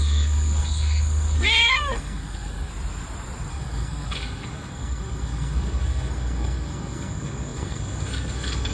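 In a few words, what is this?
cat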